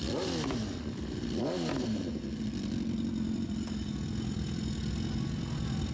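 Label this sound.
motorcycle engine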